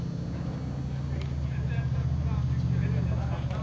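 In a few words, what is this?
voices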